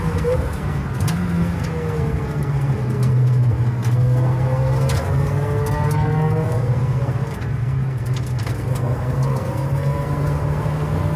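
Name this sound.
race car engine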